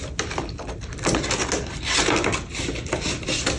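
Paper banknotes rustling and a clear plastic binder envelope crinkling as a few bills are handled and slid into the pocket. Soft scattered rustles and taps, two slightly louder ones about one and two seconds in.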